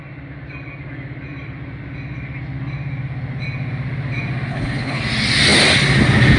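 A Metra commuter train led by an EMD F40PH diesel locomotive approaching and passing close by. The engine's steady drone grows louder, then a loud rush of engine and wheels as the locomotive goes by about five and a half seconds in.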